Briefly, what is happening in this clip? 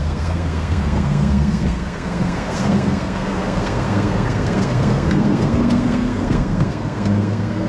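Outboard motors idling with a steady low hum.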